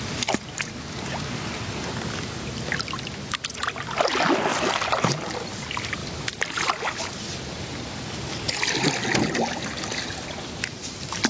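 Paddles splashing in the water as a small rowing boat is paddled across a river, with two longer splashes about three and a half and eight and a half seconds in and a few sharp knocks. Steady wind rumbles on the microphone.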